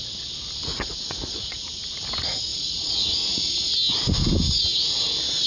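A cicada buzzing loudly and steadily at close range, its high-pitched drone turning into a pulsing, wavering call about halfway through. A single sharp click about half a second in and a brief low thump near the end.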